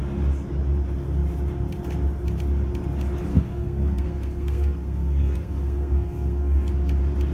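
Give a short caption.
Gornergrat cog railway train running, heard from inside the carriage.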